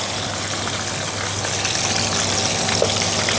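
Steady sizzling of hot frying oil, with a soft tap a little past two and a half seconds in.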